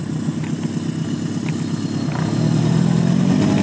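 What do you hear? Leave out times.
Motorcycle engine under way, heard from the rider's chest: it runs steadily at speed.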